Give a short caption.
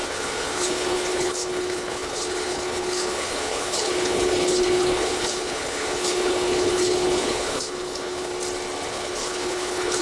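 Automatic gold panning machine running: a steady hum from the machine while recirculated water splashes off the rotating spiral pan into the tub below, with a few light clicks.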